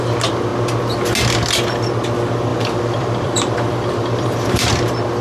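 Kawasaki KLX110 pit bike being kick-started: two sharp clacks from the kickstarter, about a second in and again near the end, over a steady low hum. These are starting attempts with the idle adjustment screw backed out one turn on a bike that won't idle properly.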